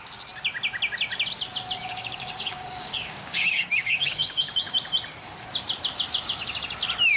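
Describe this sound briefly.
Songbirds singing in fast trilled phrases of short repeated chirps, with brief pauses between phrases.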